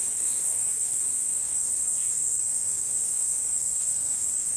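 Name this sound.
insects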